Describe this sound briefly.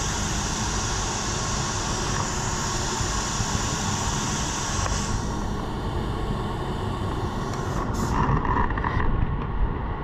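Paint spray gun hissing with compressed air as clear coat is sprayed, over a steady low rumble.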